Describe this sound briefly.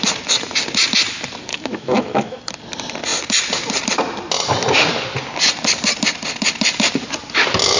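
Trigger spray bottle spritzing solution in short bursts and a squeegee squeaking as it works wet paint protection film down onto a bumper, in irregular clusters of sharp hissing and squeaking.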